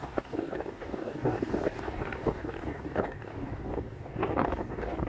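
Wind buffeting the microphone on a moving motorbike, with the motorbike's engine and road noise underneath in uneven gusts.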